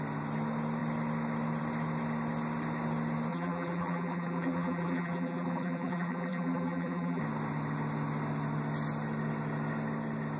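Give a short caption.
Tow truck's diesel engine running steadily, with a deep, even drone. Three brief high chirps sound over it, spread through the stretch.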